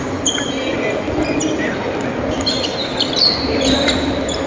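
Table tennis rally: the celluloid ball clicking off the paddles and table in quick exchanges, with short sneaker squeaks on the tiled floor as the players move.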